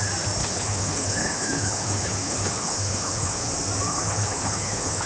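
Steady high-pitched chorus of forest insects, a continuous shrill drone, with a few faint short calls now and then.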